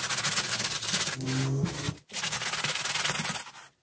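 A brush scrubbing the foamy toothpaste-and-water lather into a sneaker's mesh upper in rapid back-and-forth strokes, with a brief break about two seconds in; the scrubbing stops just before the end.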